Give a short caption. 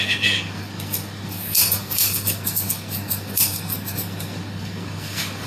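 Grooming scissors snipping the hair around a spaniel's foot: a few sharp snips.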